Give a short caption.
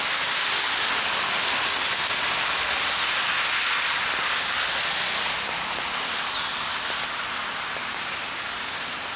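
Steady rain falling, a continuous hiss that swells and eases a couple of times and grows gradually softer.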